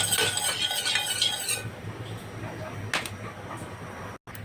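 Metal ladle scraping and clinking against a stainless steel pan as it swirls heating cooking oil, for about two seconds, then a single sharp clink about two and a half seconds in. The oil is not yet sizzling.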